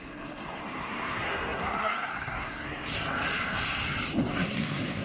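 Radio-controlled F-16 model jet coming in to land, its engine a high whine over a rushing noise that grows louder as it nears. A sharp thud about four seconds in as it touches down on the grass.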